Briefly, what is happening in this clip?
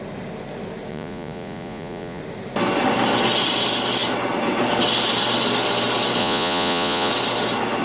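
A drill press boring into a block of wood.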